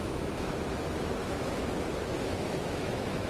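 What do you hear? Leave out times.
Rough ocean surf breaking over coastal rocks: a loud, steady wash of churning waves.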